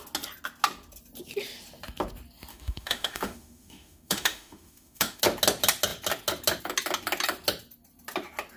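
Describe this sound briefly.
Cut raw potato fries tossed and mixed by hand in a glass dish: irregular clicking and clattering.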